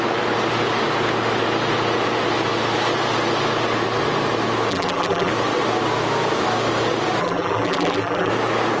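Steady machine hum with a low drone, from refrigeration machinery running: the soft-serve ice cream machine's compressor and cooling fan, freezing its first batch of ice cream.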